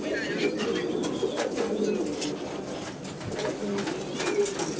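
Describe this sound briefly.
Many domestic pigeons cooing together in a loft, a continuous overlapping warble, with scattered sharp clicks throughout.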